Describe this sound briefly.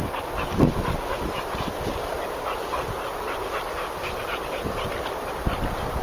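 A pack of dogs on a walk, trotting and sniffing through long grass and bracken, with the walker's footsteps and handling of the phone giving soft low thuds and rustling.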